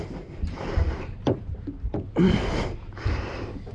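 A person breathing hard in uneven gusts, several heavy breaths, one with a short grunt, while playing a fish at the boat's side. A single sharp click comes about one and a half seconds in.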